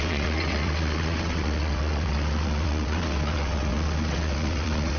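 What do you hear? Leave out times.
Diesel excavator engines running under load.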